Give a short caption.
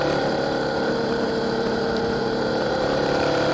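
Yamaha Tracer 7's parallel-twin engine running under way on the open road, its pitch dipping and climbing again several times as the throttle is eased and reopened, over a steady rush of wind and road noise.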